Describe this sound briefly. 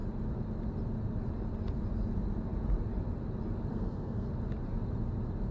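Car driving at steady speed, heard from inside the cabin: a continuous low rumble of engine and tyres on the road, with a steady low hum.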